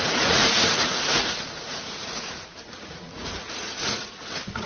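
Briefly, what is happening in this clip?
Clear plastic packaging crinkling and rustling as it is handled and pulled open.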